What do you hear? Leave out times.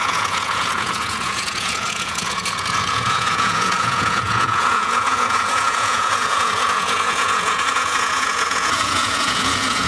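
Small AA-battery electric motor and plastic gearing of a knockoff toy train engine, whirring and rattling steadily as it runs around plastic track.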